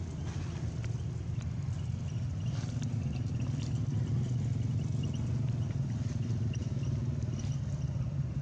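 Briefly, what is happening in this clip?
A steady low rumble, with scattered faint clicks and rustles over it.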